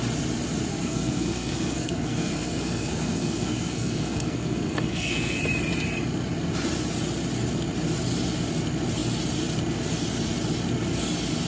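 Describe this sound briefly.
Airbrush hissing in short, repeated trigger bursts as it sprays red paint onto a small plastic model part, over a steady machine hum.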